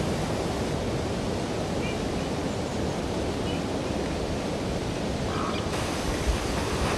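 Steady outdoor background hiss with a few faint, short high chirps; no animal calls out clearly.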